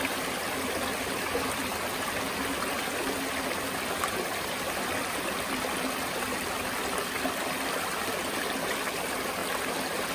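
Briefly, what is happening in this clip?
Shallow creek flowing steadily over low, flat rock ledges, a continuous rippling babble of water.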